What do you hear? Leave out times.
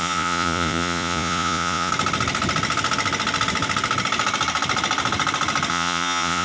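Small fishing boat's engine running steadily with a fast, even pounding, and water splashing and churning at the hull as a net is pulled up alongside.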